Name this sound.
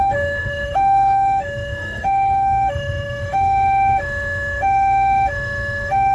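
crossing alarm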